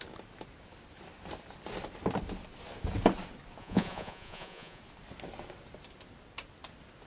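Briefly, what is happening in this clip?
Scattered knocks, clicks and scuffs of people moving about and handling things in a small, bare room.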